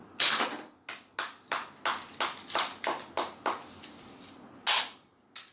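Toy pistol firing: a loud crack, then a quick even string of about nine sharp shots, about three a second, and another loud crack about a second after the string ends.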